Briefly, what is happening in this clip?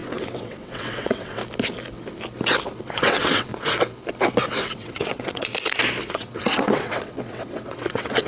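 Close-miked chewing and biting of fried rice and crisp fried food, eaten by hand, with irregular crunches and crackles throughout.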